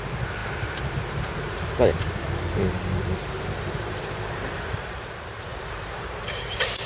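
Insects chirring outdoors, a steady high-pitched drone that does not change, over a low background rumble. About two seconds in, a short sound falls in pitch and is the loudest thing; a brief click follows near the end.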